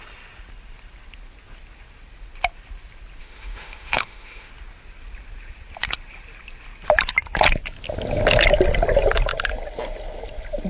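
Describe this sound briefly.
Seawater lapping and sloshing faintly against a waterproof action camera held at the surface.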